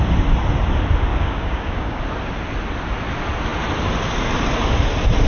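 Wind buffeting the microphone over a steady rushing hiss that swells towards the end.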